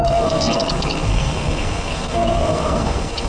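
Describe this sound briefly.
European goldfinches and other small songbirds making short, scattered chirps, over a steady low rumble of outdoor background noise. Lower calls repeat now and then in the background.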